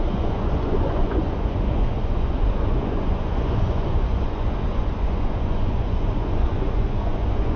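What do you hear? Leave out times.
Hangkai 12 hp outboard motor on a small boat running steadily, mixed with rushing water from a strong outflow current.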